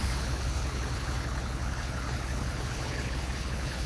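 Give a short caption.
Floodwater running across a paved street and over the curb, a steady rushing with a constant low hum beneath it.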